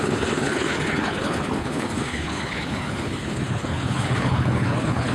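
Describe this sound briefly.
A long procession of motorcycles riding past one after another, their engines running in an unbroken stream, the pitch rising and falling as each bike goes by.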